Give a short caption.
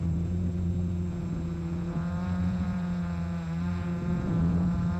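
F450 quadcopter's brushless motors and propellers buzzing steadily in flight, heard close from the camera mounted on the frame. The pitch shifts with throttle.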